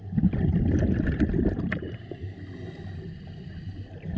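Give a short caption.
Scuba breathing underwater through a regulator.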